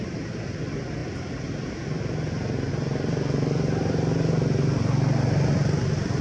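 A motor vehicle's engine passes unseen, its low hum growing louder about halfway through and easing off near the end, over a steady background hiss.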